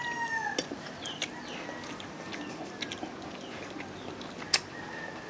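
A rooster's crow trailing off with a falling pitch about a second in, followed by fainter drawn-out calls and a few sharp clicks, the loudest near the end.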